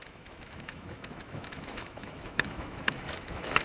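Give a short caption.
Mountain bike riding fast down a dirt trail.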